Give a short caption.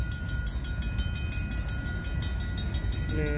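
Freight train of covered hoppers and tank cars rolling steadily past at a grade crossing, a continuous low rumble. Over it, the crossing signal's warning bell rings steadily.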